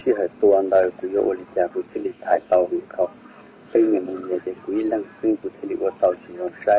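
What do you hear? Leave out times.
Steady high-pitched drone of forest insects. Over it, short low pitched sounds come again and again, some louder than the drone.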